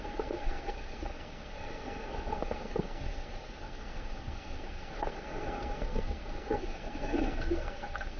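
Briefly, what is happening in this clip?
River current heard underwater: irregular, muffled gurgling and bubbling over a rocky riverbed, with a few scattered sharp clicks.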